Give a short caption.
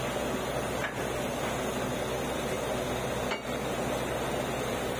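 Truck-mounted borewell drilling rig running: a steady engine hum under a constant hiss, with a few brief clicks.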